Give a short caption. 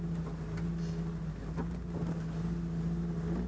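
Military jeep's engine running at low speed on a rough off-road track, its note rising and falling with the throttle.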